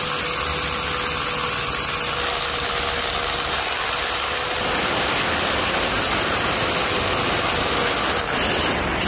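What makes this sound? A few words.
welder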